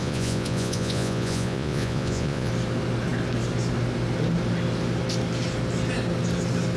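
Vintage room air conditioner running: a steady hum with fan air noise and a few faint ticks.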